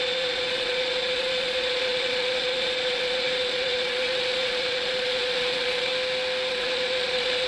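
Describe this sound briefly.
A vacuum cleaner running steadily with a constant whine over rushing air, its suction driving a Lego Scotch yoke vacuum engine.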